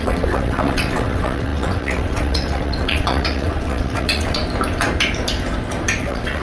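French bulldog puppy feeding from a plastic bowl: faint, irregular clicks and ticks of its mouth and the food against the bowl.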